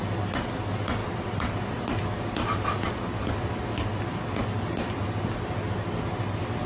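The last few of the 'pop cat' meme's quick popping mouth sounds. After a brief cut comes a run of sharp light clicks, unevenly spaced at roughly two a second, over a steady low hum.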